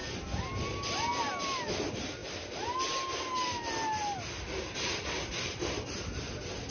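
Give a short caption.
Spinning fairground thrill ride running: a fast, steady clatter of its cars and arm mechanism.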